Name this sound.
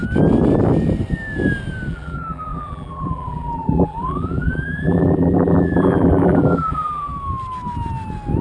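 siren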